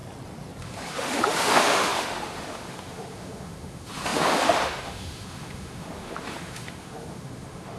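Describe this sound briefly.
Small waves of a calm sea washing onto a sandy beach.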